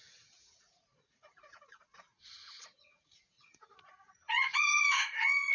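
A rooster crows once, starting about four and a half seconds in: a high-pitched call that opens with a short rise and ends in a long held note. Before it there is only faint scratching.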